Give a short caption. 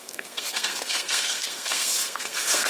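Pages of a thick hardcover book being turned by hand: a string of short papery rustles and flicks, several pages in quick succession.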